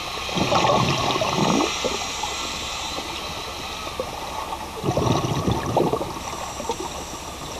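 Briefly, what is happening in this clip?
Scuba diver breathing underwater through a regulator.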